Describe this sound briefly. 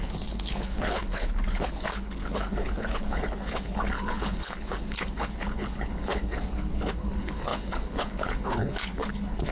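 Close-miked biting and chewing of sauced honeycomb beef tripe: a dense run of quick, wet mouth clicks and tearing sounds over a steady low hum.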